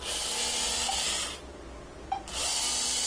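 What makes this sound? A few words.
servo motor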